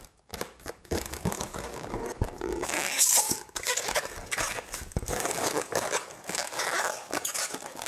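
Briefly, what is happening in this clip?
Latex balloon being twisted and rubbed by hand into a bird shape: irregular rubbing and squeaking strokes.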